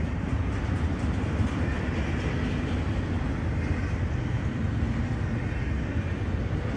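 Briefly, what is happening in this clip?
Double-stack intermodal freight cars rolling past on the rails: a steady, loud rumble of steel wheels on track.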